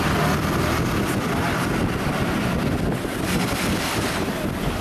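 Steady engine and road noise inside the cabin of a moving vehicle, with a constant low rumble and some wind noise on the microphone.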